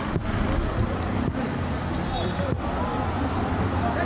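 Street traffic noise: a steady low engine hum under a haze of road noise, with a few sharp knocks about a second apart and faint voices in the distance.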